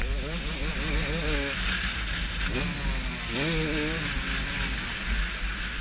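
KTM 250SX two-stroke motocross engine revving up and down over a bumpy dirt track, its pitch wavering rapidly, under heavy wind rush on the helmet camera. The revving fades near the end.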